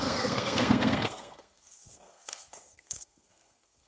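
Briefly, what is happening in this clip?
Handling noise: rubbing, scraping and clicking as the camera is moved about and covered.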